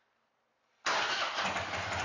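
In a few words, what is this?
motorcycle engine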